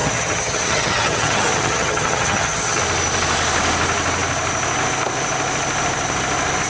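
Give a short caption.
Firewood band saw running steadily.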